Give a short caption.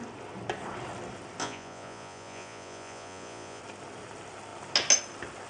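Sauce boiling over high heat in a stainless steel saucepan while a spoon stirs it to dissolve flour, a steady bubbling hiss with frequent sharp clicks of the spoon against the pan.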